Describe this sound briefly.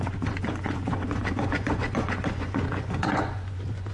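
A series of sharp knocks and clicks.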